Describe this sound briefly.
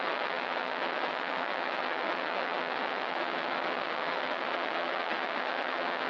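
Ocean surf washing against a rocky shore, heard as a steady, even rush with no single wave break standing out.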